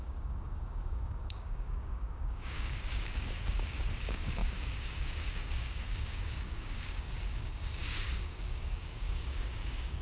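A sharp click about one and a half seconds in, then the fuse of a Cobra 6 Super firecracker hissing steadily as it burns, throwing sparks, louder for a moment a little past halfway.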